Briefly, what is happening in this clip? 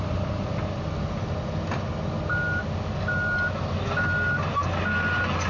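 2004 Caterpillar 320C excavator's six-cylinder diesel engine running steadily while the boom and bucket are worked.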